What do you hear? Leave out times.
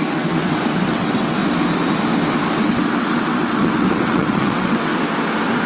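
NJ Transit commuter train arriving, led by a Comet cab car.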